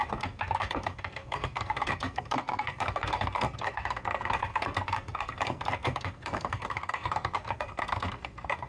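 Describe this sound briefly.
Fast, continuous typing on a Skyloong (Geek) SK61 mechanical keyboard with red linear switches: a dense, rapid stream of key clicks and clacks.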